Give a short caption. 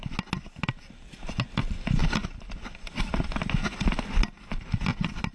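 A detection dog working among luggage.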